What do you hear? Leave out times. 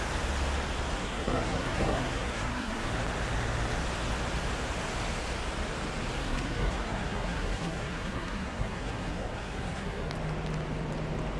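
Steady hiss of rain in a city street mixed with the rush of passing traffic, a vehicle's low engine hum swelling and fading now and then.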